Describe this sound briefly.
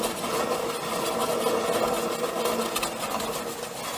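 Motorised stage curtain running as it draws across a cinema screen.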